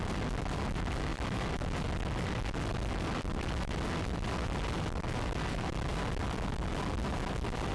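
Live rock band playing at full volume, caught on an overloaded camera microphone, so it comes through as a dense, distorted wash with drum hits pushing through.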